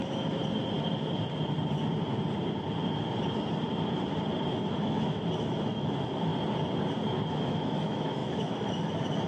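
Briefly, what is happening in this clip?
Rubber-tyred Siemens Cityval metro train running through a tunnel, heard from on board.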